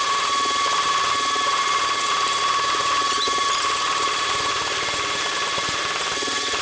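A 75 kg mechanical power hammer running and striking a red-hot steel billet in rapid, continuous blows, over a steady high-pitched whine.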